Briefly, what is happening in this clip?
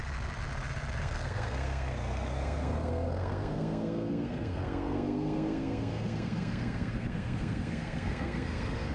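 KTM 690 SMC-R's single-cylinder four-stroke engine running under way, its revs rising and falling repeatedly, with a few steadier stretches in between.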